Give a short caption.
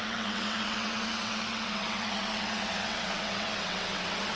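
Turbocharged diesel engine of an International Pro Stock pulling tractor running flat out under load during a pull.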